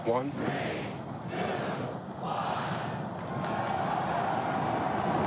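Starship's Super Heavy booster, with its 33 Raptor engines, igniting and lifting off: a steady, dense wall of rocket noise that sets in about a second after the countdown reaches one, with a crowd cheering and shouting over it.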